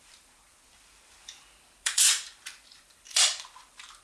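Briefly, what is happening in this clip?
Beer can's ring-pull being cracked open.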